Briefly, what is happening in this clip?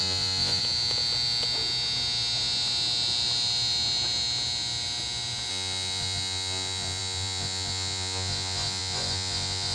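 Steady electrical buzz and hum with a high hiss, unchanging throughout, with a few faint soft knocks now and then.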